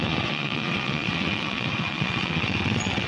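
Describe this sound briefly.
Motorcycle engine running while riding slowly, heard from the rider's seat, its pulses steady.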